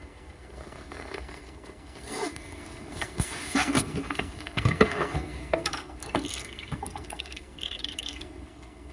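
Irregular clicks, knocks and rattles from a Juki DDL-8700 industrial sewing machine being handled, as the head is tilted back on its hinge to expose the oil pan. The loudest knock comes about four and a half seconds in, and a short scrape follows near the end.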